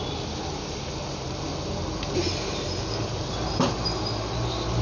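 Chopped onions and capsicum with chilli and soy sauces sizzling steadily in hot oil in a frying pan, with a single sharp click about three and a half seconds in.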